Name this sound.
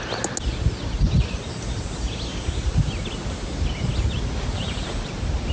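outdoor ambience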